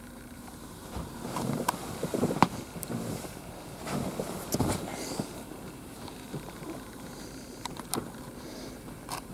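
Handheld camera handling noise: rustling and irregular light knocks and clicks as the camera is moved against a curtain and window frame, busiest in the first half and thinning to a few sharp clicks later.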